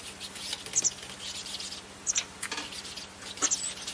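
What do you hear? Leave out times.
Birds chirping and singing: many short rising and falling calls.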